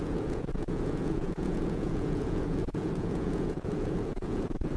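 Loud, dense rumbling roar with sharp crackles every second or so, dropping out for a moment near the end. It is the sound played with footage of the JET tokamak during a deuterium–tritium plasma pulse, which the narrator calls the violent sound of deuterium and tritium fusing into helium.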